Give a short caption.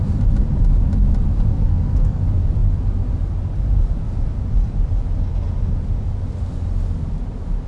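Car running through city streets, heard from inside the cabin.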